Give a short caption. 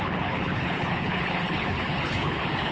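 Heavy diesel engines idling steadily with a low, even hum.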